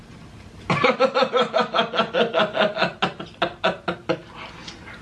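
A man laughing hard, a long run of quick pulses at about five a second, starting about half a second in and dying away about four seconds in.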